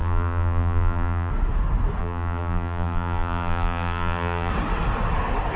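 Steady road and engine noise inside a moving vehicle's cabin while it drives along a highway.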